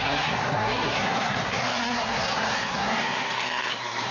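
Engines of a pack of historic GT race cars running past on the circuit: several engine notes sound at once, each shifting up and down in pitch over a steady noise bed.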